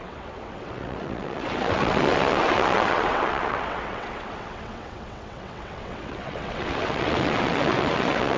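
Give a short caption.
Ocean surf.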